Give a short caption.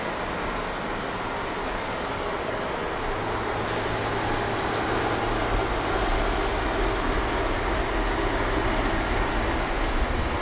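Diesel engine of a John Deere 9510R articulated four-wheel-drive tractor running under load as it pushes and packs corn silage with a dozer blade.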